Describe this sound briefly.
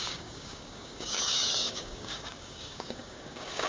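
Light clicks and taps of hard plastic coin slabs being handled and set down on a wooden table.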